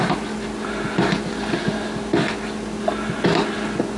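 Kitchen knife dicing a potato on a plastic cutting board: sharp clicks of the blade striking the board about once a second, several in quick pairs.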